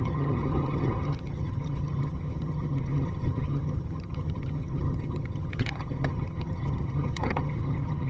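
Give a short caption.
Steady wind rush and low rumble on a handlebar-mounted GoPro's microphone as a bicycle rolls along a paved path.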